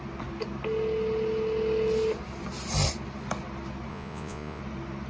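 Telephone ringback tone from an outgoing call: one steady ring about a second and a half long, starting about half a second in, while the call waits to be answered. A brief thump about two and a half seconds in.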